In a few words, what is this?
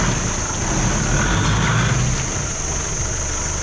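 car engine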